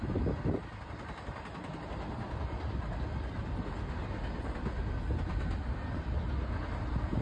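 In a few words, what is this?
freight train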